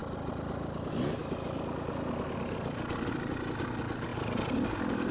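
KTM two-stroke enduro dirt bike engine running at low speed, with a couple of short throttle blips that rise and fall in pitch.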